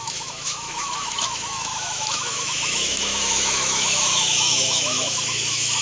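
Many caged zebra doves (perkutut) cooing at once, a dense chorus of overlapping calls, over a steady hiss that swells around the middle and a low hum.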